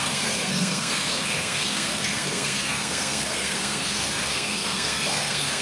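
Steady, even hiss of background noise with no distinct sounds.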